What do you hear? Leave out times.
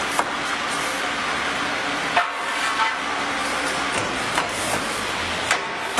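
Sharp metal knocks, about seven at uneven intervals, over a steady workshop noise, as the steel mould of a wall panel making machine is fitted.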